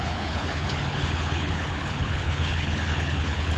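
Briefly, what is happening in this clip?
Gusty wind with steady rain.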